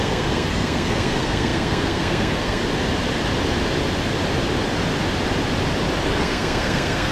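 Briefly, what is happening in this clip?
Steady rushing of a tall waterfall, about a 30 m drop, heard as an even roar.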